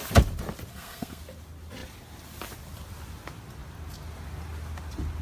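Handling noise inside a vehicle cabin: one sharp thump a little under half a second in, then soft rustling and small clicks as someone moves about and gets out through the rear door.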